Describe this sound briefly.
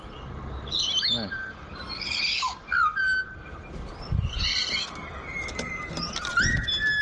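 Pied butcherbirds singing: clear whistled notes that glide up and down, mixed with harsher chattering phrases.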